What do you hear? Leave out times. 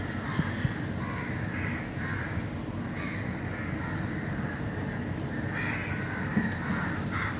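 Crows cawing repeatedly.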